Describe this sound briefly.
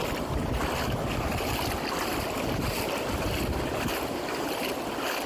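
Surf and waves washing, with wind buffeting the microphone.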